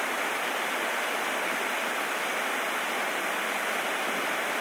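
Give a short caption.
Steady, unbroken rush of running water, as from a stream or small waterfall, with no change in level.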